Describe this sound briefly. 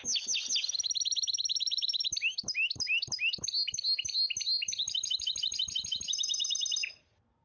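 Agate canary singing.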